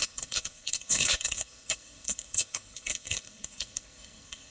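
Plastic candy wrapper crinkling in the hands: a quick, irregular run of short crackles that thins out toward the end.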